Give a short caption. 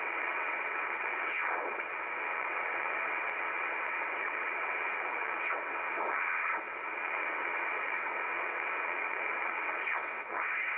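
Shortwave communications receiver in upper sideband being tuned across the 12 MHz utility band: a steady hiss of band static, with whistles sliding past as the dial crosses carriers.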